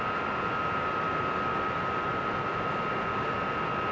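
Steady machine noise: an even rushing hiss with a constant high whine over it, unchanging throughout.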